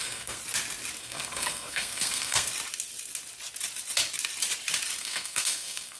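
Fresh sweet potato leaves being handled and rolled up by hand: soft, irregular rustling and crinkling, with scattered light clicks and a few sharper taps.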